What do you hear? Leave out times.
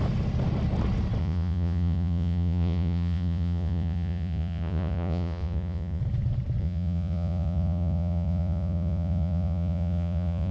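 Motorcycle engine running at low speed.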